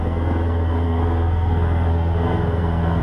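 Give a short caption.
Cessna 150's Continental O-200 four-cylinder engine and propeller running steadily at full takeoff power, heard inside the cabin.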